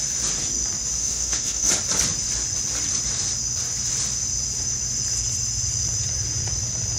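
Soft taps and rustles as a cat moves across a hardwood floor and crawls into a nylon pop-up cat tunnel, the sharpest tap about one and a half seconds in. A steady high-pitched hiss sits underneath.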